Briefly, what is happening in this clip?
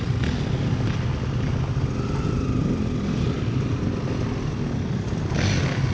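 Enduro dirt-bike engines idling in a queue, the engine sound swelling and easing off now and then, with voices in between.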